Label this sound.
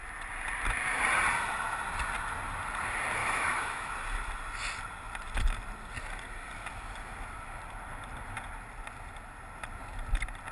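road noise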